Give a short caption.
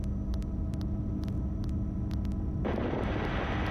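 Bell 206 JetRanger helicopter in flight, heard on board: a steady rumble with a constant hum, with scattered faint clicks.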